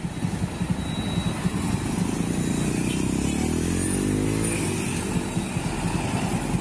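Mitsubishi trucks' diesel engines running as the trucks pull away at low speed, with motorcycle engines close by. About four seconds in, the engine note bends up and back down.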